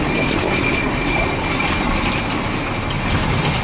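Quarter-scale electric streetcar running along its track: a steady rolling noise of wheels on rails, with a few light clicks.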